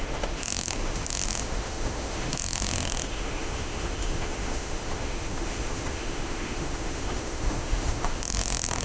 an insect beating its wing on a wooden plank. light rain and drops falling from roof and trees after a downpour. (roland r-07)
pomorskie, RP, 20 June